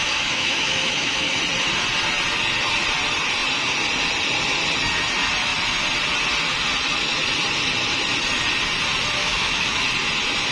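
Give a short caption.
Large log band saw cutting lengthwise through a teak slab: the blade runs through the wood with a steady, even high-pitched hiss and whine, unbroken throughout.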